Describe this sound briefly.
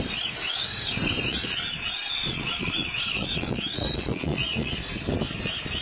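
Electric motor of a Tamiya TA01 radio-controlled drift car, a high whine that keeps rising and falling in pitch as the throttle is worked while the car slides around on tarmac.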